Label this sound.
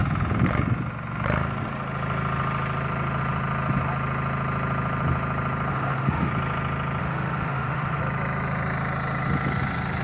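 tractor engine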